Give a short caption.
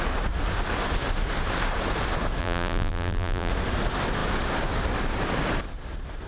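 Sea surf breaking and washing up on a beach, with wind buffeting the microphone.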